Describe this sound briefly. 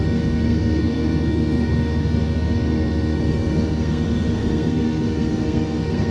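Steady drone of a Boeing 737-800's CFM56-7B turbofan at climb power, heard from inside the cabin next to the number one engine: a low rumble with many steady whining tones held level throughout.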